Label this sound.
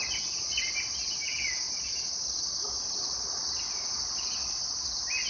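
songbird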